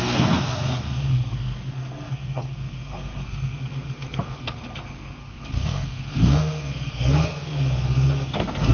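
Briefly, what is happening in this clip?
Solid-axle-swapped Toyota Tacoma's 3RZ four-cylinder engine idling and revving in repeated bursts as the truck crawls up wet rock ledges, with knocks from the truck against the rocks.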